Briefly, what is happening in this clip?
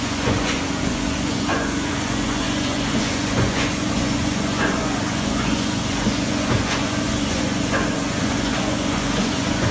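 Kiefel KMD 78 roll-fed thermoforming machine running: a steady hum and hiss with frequent short clicks and knocks from its moving stations.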